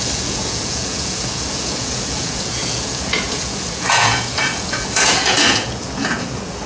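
Tomato-and-onion masala sizzling in oil in an aluminium pot, with a slotted spoon stirring it. About halfway through come a few sharp metallic clatters as the spoon is set down and the aluminium lid is put on the pot, the loudest about three and a half seconds in.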